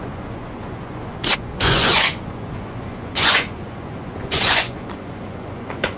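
Cordless drill/driver driving screws through a metal bracket into a wooden table panel in four short bursts, followed by a few light clicks near the end.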